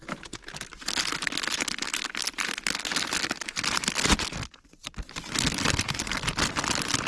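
Metallised anti-static bag crinkling as it is handled and opened and a new defrost control board is pulled out of it, in two long spells with a short pause about five seconds in.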